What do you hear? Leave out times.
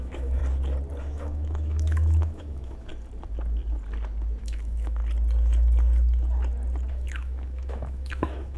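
Close-miked mouth sounds of a person chewing and biting spicy rice-noodle salad with shrimp and lettuce.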